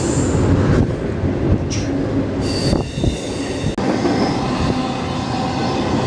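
Intermodal freight train's loaded container and trailer cars rolling past below, a steady loud rumble of wheels on rail with a few clacks and high wheel squeal. The noise drops away suddenly near the end as the last car goes by.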